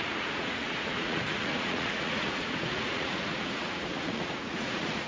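Steady rush of a tropical rain squall: wind and heavy rain over choppy, whitecapped water.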